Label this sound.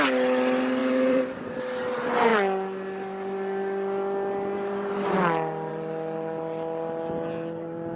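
race car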